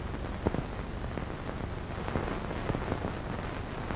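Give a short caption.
Steady hiss and crackle of an old TV recording's soundtrack.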